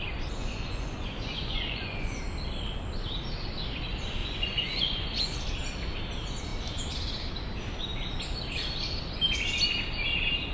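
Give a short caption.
Many small birds chirping and twittering without pause in the trees and shrubs, a dense overlapping chorus of short high calls, over a steady low rumble.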